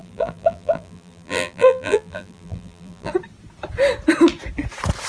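A person's short bursts of laughter close to the microphone, loudest about two seconds in. From about four seconds in, rustling handling noise comes in as the phone is moved.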